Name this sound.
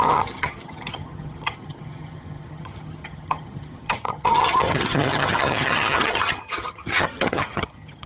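lifting strap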